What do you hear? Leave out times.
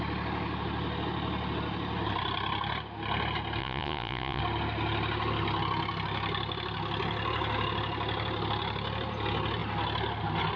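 Sonalika tractor's diesel engine running steadily under load as it drives an Amar rotavator tilling soil.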